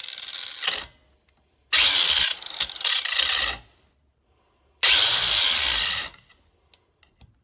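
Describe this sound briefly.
Corded angle grinder running on a steel door-hinge pin held in a vise.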